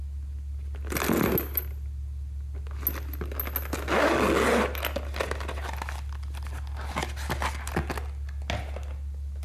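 A zippered fabric cosmetic pouch being handled and opened. A sharp metallic clink and rustle comes about a second in, then the zipper is drawn open in about a second. Light clicks and taps follow as a glass nail polish bottle and a plastic tube are taken out.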